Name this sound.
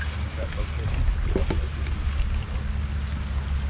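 trolling motor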